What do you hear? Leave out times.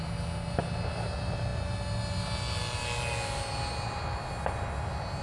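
Small electric 3D RC helicopter (Matrix 250R) flying aerobatics: the high whine of its motor and rotor blades rising and falling in pitch as it swoops and turns, with wind rumbling on the microphone.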